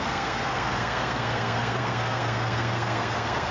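Steady low drone of a distant motor vehicle over a constant background hiss, swelling slightly in the middle and easing again near the end.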